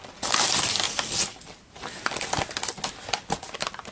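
Plastic toy packaging crinkling and tearing as it is opened by hand. There is a loud burst of rustling about half a second in, then softer crinkles and small clicks.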